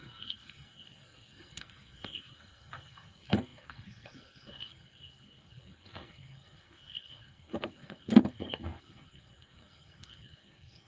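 Scattered small clicks and knocks of a metal pick scraping and prying hardened salt deposits out of a Yupard diving flashlight's head, with a cluster of louder knocks about eight seconds in. A cricket chirps faintly about every second and a half.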